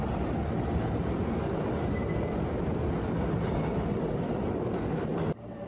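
Train wheels running on track: a loud, steady rumble and rattle that cuts off abruptly about five and a half seconds in.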